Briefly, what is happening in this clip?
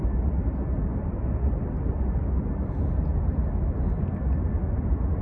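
Steady low rumble of a Norfolk Southern manifest freight train heard from far off, mixed with wind noise on the microphone.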